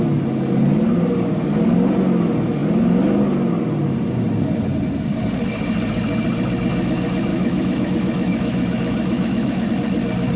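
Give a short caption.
Car engine, newly got running in a home build, idling steadily.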